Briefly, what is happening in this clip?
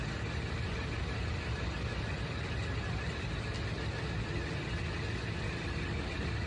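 A decorated truck's engine idling steadily, with a faint steady whine above the low engine hum.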